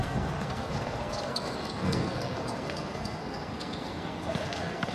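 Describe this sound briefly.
A football being kicked and bouncing on a hard outdoor court, a few sharp thuds over the players' shouts and calls.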